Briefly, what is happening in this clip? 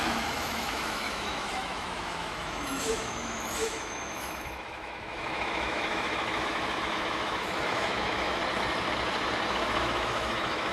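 Rear-loader garbage truck working its packer.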